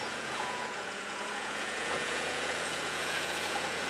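Caterpillar D6R crawler bulldozer's diesel engine running steadily under load as the blade pushes a large stump root ball.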